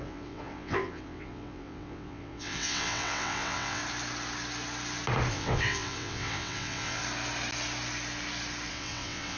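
Crepe batter sizzling in a hot buttered frying pan; the hiss starts suddenly about two and a half seconds in and holds steady. Two sharp knocks, about half a second apart, come near the middle.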